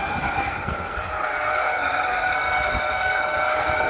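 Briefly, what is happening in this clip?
Electric mountainboard's motors whining as it rides.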